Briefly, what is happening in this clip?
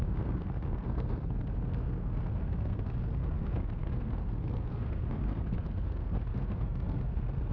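Steady, loud rush of airflow buffeting the microphone of a camera mounted under a light aircraft's wing in flight, a deep rumble mixed with the drone of the aircraft's engine and propeller.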